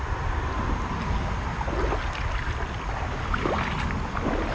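Shallow creek water trickling and sloshing, with irregular small splashes from about two seconds in, over a steady low rumble.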